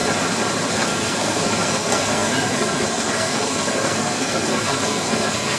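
Water-wheel-driven sawmill machinery running steadily: a continuous even mechanical noise with faint steady tones over it.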